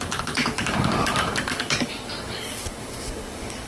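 Computer keyboard typing: a quick, faint run of keystrokes over about two seconds as a search term is typed in, then the typing stops.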